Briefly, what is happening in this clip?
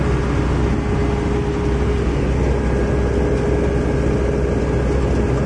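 Combine harvester running steadily at close range: a constant engine and machinery drone with a steady whine, as rice grain is augered out through its unloading pipe.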